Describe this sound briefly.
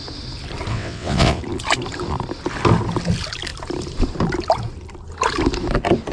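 Water splashing and sloshing against the side of a boat, with sharp knocks on the hull, as a hooked musky thrashes at the surface beside the boat.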